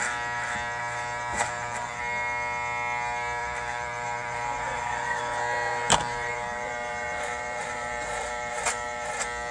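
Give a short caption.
Electric hair clippers buzzing steadily as they cut hair. A few short, sharp clicks break in.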